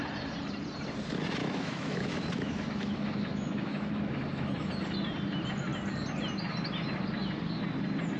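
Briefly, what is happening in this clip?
Small birds chirping over a steady rushing background noise.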